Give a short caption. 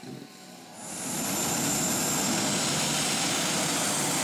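Modified pulling tractor's engine under full load down the track.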